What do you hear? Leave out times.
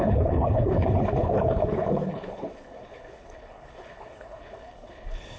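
Scuba diver breathing through a regulator underwater.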